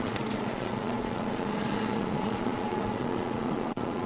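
A steady droning hum at one pitch, unchanging in level, with a faint click near the end.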